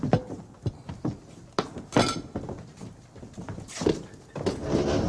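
Plates and cutlery knocking and clinking as a meal is carried in and set down on a table, in a run of short sharp knocks. The loudest clatter comes about one and a half seconds in.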